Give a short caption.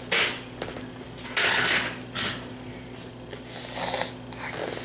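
A toddler's small metal fork thrown to the floor, clattering.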